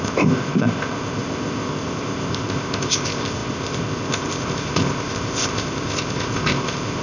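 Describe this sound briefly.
Plastic Lego bricks clicking as they are handled and pressed together to build a Lego City 60217 fire plane. The clicks are sharp and irregular.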